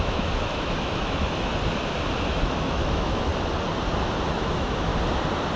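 Steady rushing roar of a large waterfall, with light wind buffeting on the microphone.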